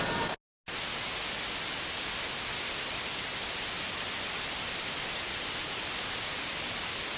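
Steady, even hiss of blank tape noise, starting just after a brief dropout about half a second in; before the dropout, a moment of outdoor noise with water from the previous shot.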